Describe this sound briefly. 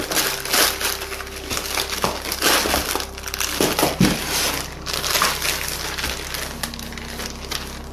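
Packaging crinkling and rustling in irregular bursts as it is handled and unwrapped by hand.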